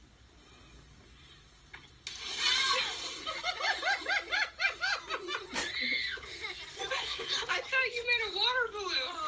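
Laughter: after a quiet start, a burst of rhythmic, high-pitched laughing begins about two seconds in and goes on in repeated waves.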